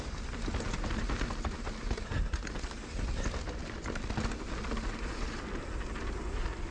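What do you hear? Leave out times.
Mountain bike riding fast down a dirt trail: tyres rolling over dirt, rocks and roots, with frequent short knocks and rattles from the bike over a steady low rumble.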